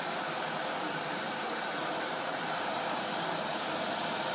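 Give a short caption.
Vacuum cleaner running steadily as its floor brush is run through a cat's fur on a carpet: a loud rush of air with a thin high whine over it, swelling slightly a couple of times.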